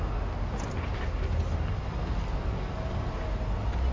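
Steady low rumble of outdoor crowd ambience and wind on a GoPro's microphone, with a couple of faint ticks about a second in.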